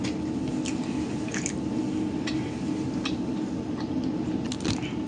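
A person chewing food with the mouth closed, with small wet clicks scattered through, over a steady low hum.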